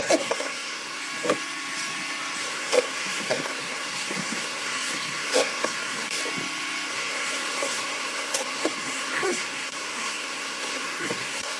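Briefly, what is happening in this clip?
Cordless drill driving small screws to fit hardware to a wooden cabinet, with scattered clicks and knocks of wood being handled, over a steady hum.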